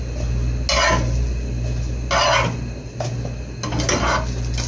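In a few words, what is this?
spatula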